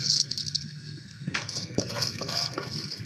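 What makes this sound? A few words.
rice pouring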